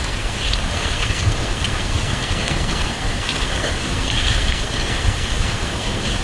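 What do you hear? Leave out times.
Water lapping and splashing against a kayak's hull as it moves across choppy sea, with wind buffeting the microphone as a steady low rumble.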